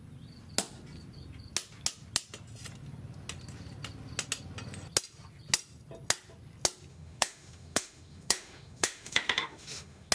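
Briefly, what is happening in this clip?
Hand hammer striking a steel machete blade on a steel post anvil, each blow a sharp ringing clang.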